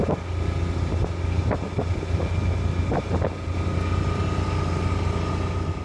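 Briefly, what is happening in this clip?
Utility vehicle's engine running steadily as it drives along, a low drone heard from on board.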